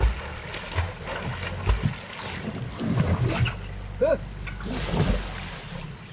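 Water splashing and sloshing as a swimmer struggles to climb onto a capsized drop-stitch inflatable kayak, which tips over on him. Four short low thumps come through the splashing, with brief voice-like sounds of effort in the middle.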